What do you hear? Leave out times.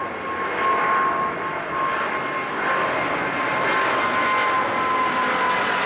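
Boeing 787-8's GEnx-1B turbofan engines running on the runway: a steady jet roar with a high whine that slides slightly lower in pitch.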